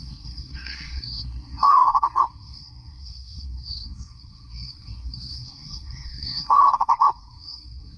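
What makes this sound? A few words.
zebra dove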